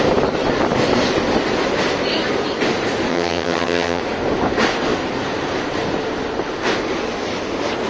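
Electric multiple-unit (EMU) local train running, heard from inside a passenger coach: a steady rumble with sharp clacks of the wheels over rail joints every second or two.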